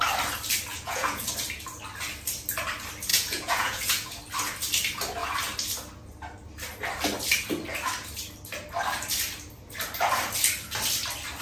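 Water splashing in irregular bursts as a hand scoops it from a plastic basin and pours it over a baby monkey, trickling back down onto a tiled floor.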